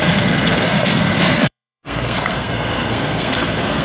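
Steady outdoor noise of water moving along a shoreline. The sound cuts out completely for a moment about halfway through, then carries on.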